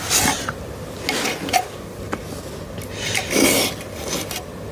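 Handling noises from the fan housing: scattered light clicks and taps and rubbing, with a louder scrape about three and a half seconds in. The fan's motor is not running.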